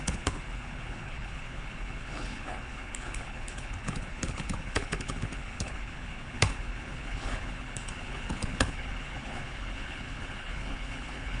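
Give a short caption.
Typing on a computer keyboard.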